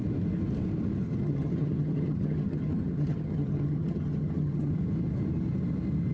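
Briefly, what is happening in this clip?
Boeing 767-300's twin General Electric CF6 turbofan engines at takeoff thrust, heard from inside the cabin: a steady loud roar and rumble as the jet rolls down the runway and lifts off.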